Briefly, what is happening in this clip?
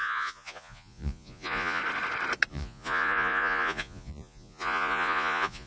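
Precision Matthews PM-1127 metal lathe running in short bursts with a steady gear whine.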